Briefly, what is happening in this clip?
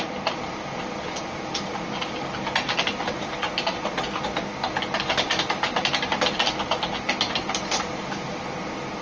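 Typing on a computer keyboard: quick runs of key clicks in several bursts with short pauses between them, over a steady background hum.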